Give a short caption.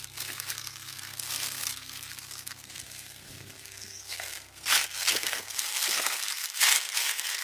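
Disposable plastic gloves crinkling and rustling as hands knead sticky rice flour dough in a stainless steel bowl.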